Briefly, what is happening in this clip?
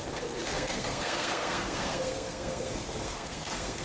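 Egg fried rice sizzling on a teppanyaki steel griddle while metal spatulas scrape and clack against the hot plate, chopping and spreading the rice, with several sharper scrapes along the way.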